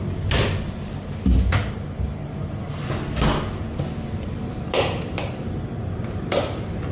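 A side-by-side refrigerator door is pushed shut with a sharp thud about half a second in. Four more knocks follow over the next six seconds, the next loudest about a second later.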